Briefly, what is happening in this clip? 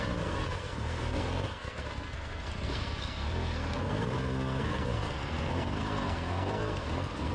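Two-stroke enduro dirt bike engines: a steady idle, with the revs rising and falling in surges several times, and a couple of sharp knocks in between.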